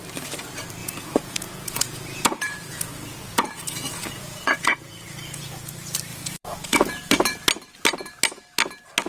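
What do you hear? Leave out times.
Meat cleaver chopping lemongrass stalks on a wooden chopping board: a few scattered strikes.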